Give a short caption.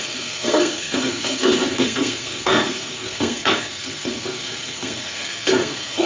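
Spatula stirring and scraping a tomato-and-spice masala frying in ghee in a kadai: a steady sizzle with about seven short scrapes against the pan.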